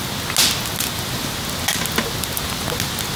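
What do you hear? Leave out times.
Wood campfire crackling: irregular sharp pops and snaps over a low steady hiss.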